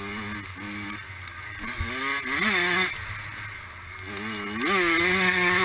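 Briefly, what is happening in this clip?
Dirt bike engine revving hard and easing off again and again as the rider opens and closes the throttle.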